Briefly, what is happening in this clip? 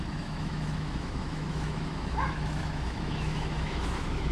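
A large vehicle's engine idling with a steady low hum.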